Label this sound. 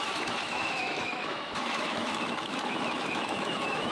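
lawn tractor engine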